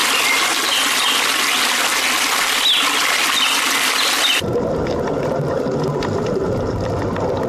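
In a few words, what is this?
underwater ambience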